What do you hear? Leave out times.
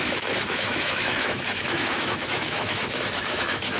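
Shaving brush lathering homemade shaving soap over a beard: a faint, fast, repeated wet brushing.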